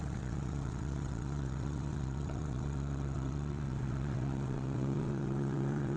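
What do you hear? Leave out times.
Indian Scout Bobber's V-twin engine and exhaust running at cruising speed, heard from the handlebars with wind rushing over the microphone. The engine note shifts in pitch several times as the throttle and gears change.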